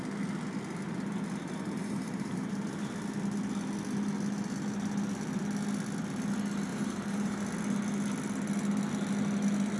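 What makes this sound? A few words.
engine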